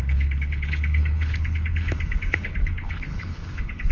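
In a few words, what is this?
animal call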